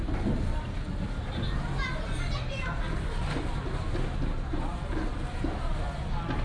家樂福內壢店, Zhongli Dist., Taoyuan City - At the entrance to the hypermarket
At the entrance to the hypermarket, Traffic sound, Footsteps